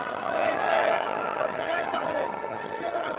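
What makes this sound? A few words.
voices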